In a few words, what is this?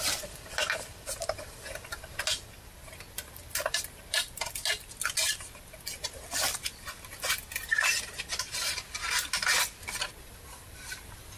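bamboo poles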